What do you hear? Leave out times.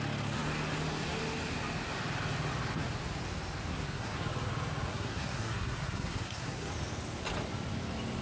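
Street traffic.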